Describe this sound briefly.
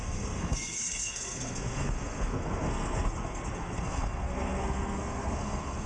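Street trams running on rails: a steady rumble of steel wheels on the track.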